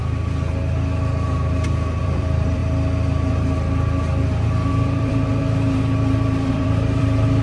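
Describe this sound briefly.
Massey Ferguson 7615 tractor's engine running steadily under load, heard from inside the cab.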